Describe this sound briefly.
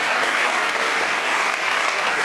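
Audience applauding steadily, a dense continuous clapping from a large crowd in a big hall.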